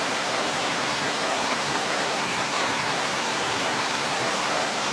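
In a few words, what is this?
ambient noise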